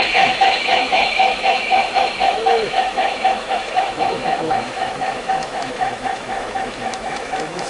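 Garden-railway model freight train rolling past on its track, a rhythmic clicking and whirring about four times a second that fades as the train moves away.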